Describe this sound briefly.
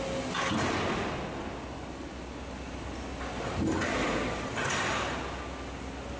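Komatsu PC200 excavator's diesel engine running steadily while its bucket pushes against a steel-plate structure being demolished.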